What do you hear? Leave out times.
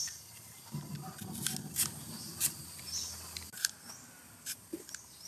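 Y-shaped vegetable peeler shaving thin slices off a raw potato: a run of short, sharp scrapes and clicks.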